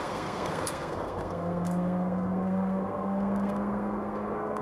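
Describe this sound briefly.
Cabin noise of a 1989 Mercedes 300 TE 4MATIC on the move.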